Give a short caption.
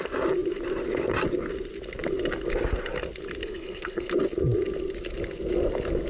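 Water heard underwater.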